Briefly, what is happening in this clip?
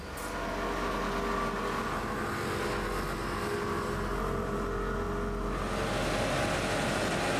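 Heavy diesel road-paving machinery (asphalt paver and feeder) running, a steady engine drone with a few shifts in character.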